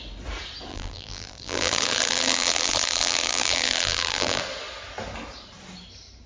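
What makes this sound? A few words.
power tool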